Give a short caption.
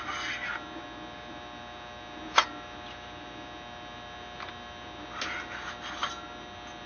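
Steady electrical hum under scattered light clicks and knocks of small metal moped engine parts (crankcase half, finned cylinder, piston) being picked up, turned and set down on a wooden workbench.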